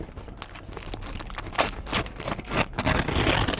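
Paper takeaway bag crinkling and rustling as it is opened and the paper wrapped around a burger is pulled back, with quick irregular crackles that are densest near the end.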